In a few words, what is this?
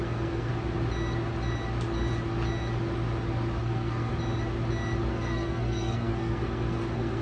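medical laser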